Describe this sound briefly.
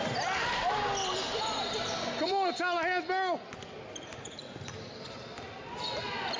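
Basketball being dribbled on a hardwood gym floor under echoing crowd chatter.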